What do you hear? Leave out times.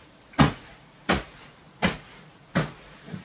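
Bedding rustling as a quilted mattress pad and cover are spread and smoothed over a bed.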